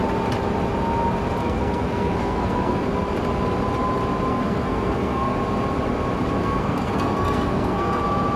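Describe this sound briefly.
Airbus A350-900 on its takeoff roll, heard inside the cabin.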